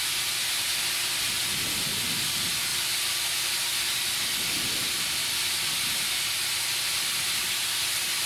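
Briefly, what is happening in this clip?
Compressed air hissing steadily into a Firestone 20.8R38 radial tractor tire as it inflates.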